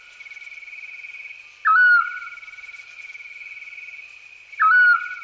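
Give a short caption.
Eurasian scops owl (Otus scops) calling.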